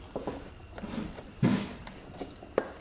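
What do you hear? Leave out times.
Hand ratchet and reverse-torque socket working an engine-mount bolt loose: scattered metallic clicks and knocks.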